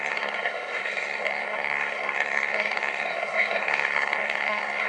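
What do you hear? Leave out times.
Radial engines of Boeing Stearman biplanes droning steadily overhead, their pitch rising and falling slowly as the aircraft pass.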